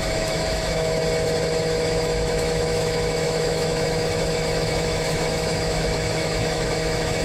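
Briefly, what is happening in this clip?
Steady whir of a hot-air blower heating a smartphone's touchscreen to loosen it from the frame.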